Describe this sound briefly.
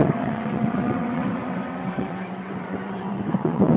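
Cars lapping a race circuit at speed: engines rev up through the gears and drop back at each gear change, rising and falling as one car after another passes.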